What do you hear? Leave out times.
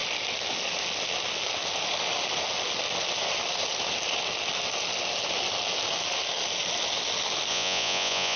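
Marinated chicken pieces sizzling steadily in oil in a cast-iron pan, with an occasional faint knock of tongs as the pieces are turned.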